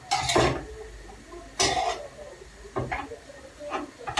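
A metal utensil knocking and scraping against cookware in a handful of short, separate clatters, the loudest about two seconds in.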